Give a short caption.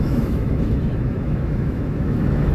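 Steady low rumble of road and engine noise heard from inside a moving car with the windows up.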